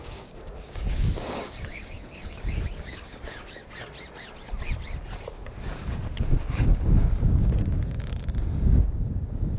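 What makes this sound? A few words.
wind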